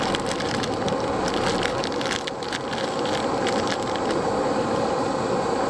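A small camp stove burning under a kettle: a steady rushing noise with frequent sharp crackles.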